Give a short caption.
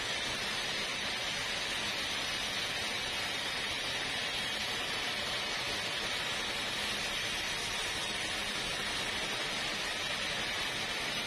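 Band sawmill running steadily, its blade cutting lengthwise through a block of teak.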